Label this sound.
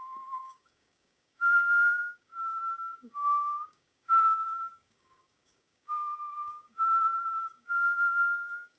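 whistling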